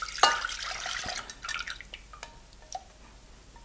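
Thick sugared milk pouring and dripping from a small bowl into a glass Pyrex measuring cup, guided off a silicone spatula. It is faint, with a louder splash about half a second in and a few light ticks later on.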